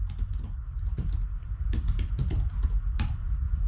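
Typing on a computer keyboard: a quick, irregular run of keystrokes with a louder key press near the end, as a short name is entered at a terminal prompt. A steady low hum runs underneath.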